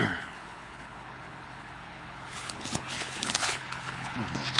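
Handheld camera being handled and turned around: several sharp clicks and bumps in the second half, over a steady low hum. A short voice sound with falling pitch right at the start.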